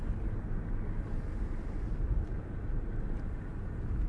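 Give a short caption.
Car driving along, a steady low engine and road rumble.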